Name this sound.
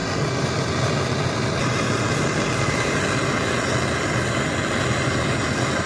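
gas torch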